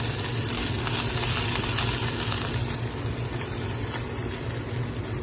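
Broccoli sizzling in an open frying pan, a steady hiss that drops in level about two and a half seconds in.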